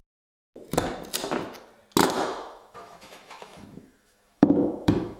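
Scattered sharp taps and knocks, about six in two groups with quiet between: wooden carpet tack strip being set down and hammered onto a concrete floor.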